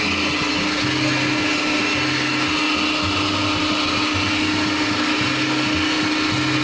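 Electric meat grinder (LEBEN) switching on, its motor whine rising briefly as it spins up, then running steadily as it minces chicken, onion and potato.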